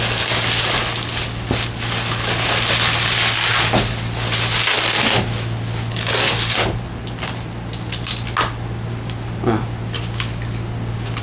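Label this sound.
plastic wrap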